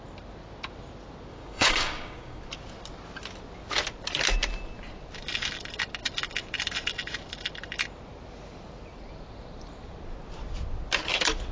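Old leather-sealed B3 .177 spring-piston air rifle firing once with a sharp crack about one and a half seconds in. Clicks and a quick run of rattling clicks follow as the underlever is worked to cock and load it, and a loud clack near the end as the action is closed.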